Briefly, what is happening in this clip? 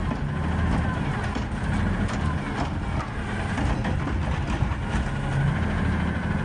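Automated side-loader garbage truck's engine running and revving hard as its arm lifts and tips a cart into the hopper, with scattered knocks and clatter of the cart and dumped trash.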